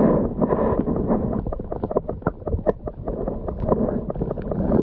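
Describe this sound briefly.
Muffled stream water heard with the microphone under the surface, with many small clicks and knocks as of stones on the streambed.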